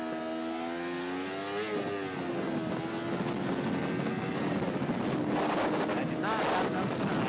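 Sport motorcycle engine revving up as the bike accelerates, with a gear change about two seconds in, then pulling steadily at a higher speed. Heavy wind noise on the helmet-free microphone rises with the speed.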